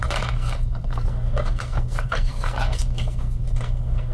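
Hands handling a small metal survival fishing-kit tin and its packaging: a dense run of irregular crunchy crinkles and scrapes.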